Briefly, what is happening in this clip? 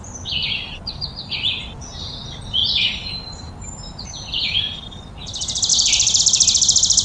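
Chickadees chirping and calling in short high notes.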